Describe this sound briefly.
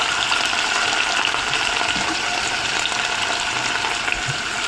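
Cubed potatoes and sliced onion frying in hot oil with cumin seeds in a stainless steel pressure cooker.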